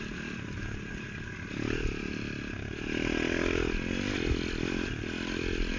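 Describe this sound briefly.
Pit bike engine running under way, heard close up from the bike's handlebars.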